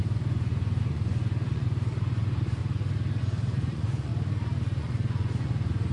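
Small engine of an amusement-park antique ride car running steadily, a constant fast chugging rumble.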